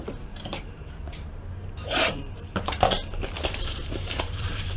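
Plastic shrink-wrap being torn and peeled off a Donruss Signature football card box, crinkling and rubbing against the cardboard. A short, sharp rip comes about two seconds in, followed by steadier rustling.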